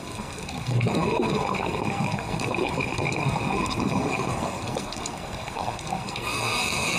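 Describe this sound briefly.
Scuba diver breathing through a regulator, recorded underwater: a short hiss of air on each inhale.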